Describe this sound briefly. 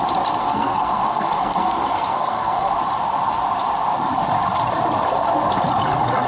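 A scuba diver's regulator heard underwater.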